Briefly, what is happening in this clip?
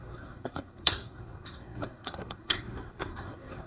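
Close-miked chewing of Bicol Express pork stew and rice.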